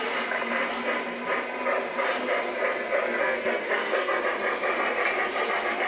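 LGB G-scale model of the RhB 'Heidi' 2-6-0 tank locomotive running along the track: its motor and gear drive whirr steadily under a fast, even clicking.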